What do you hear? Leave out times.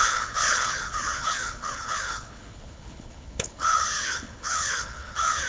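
A large flock of crows cawing, many birds calling over one another.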